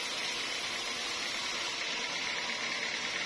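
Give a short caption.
Band sawmill running with its blade cutting lengthwise through a squared log of African acacia: a steady, even machine noise with a strong high-pitched band that does not change.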